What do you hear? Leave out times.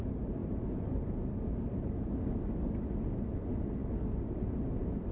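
Steady cabin noise inside an Airbus A350 airliner in descent: an even, low roar of engines and rushing air.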